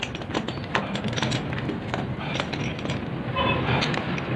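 Irregular light metallic clicks and taps of a pipe wrench being worked back and forth to tighten a threaded fitting into a brass swing check valve.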